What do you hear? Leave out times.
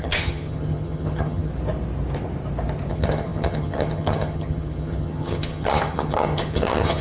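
Screws being backed out of a Roomba 614 robot vacuum's plastic chassis with a screwdriver, with light clicks and rattles of plastic parts being handled.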